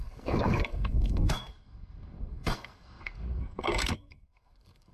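Three shotgun shots about a second and a half apart, the first the loudest, fired at thrushes.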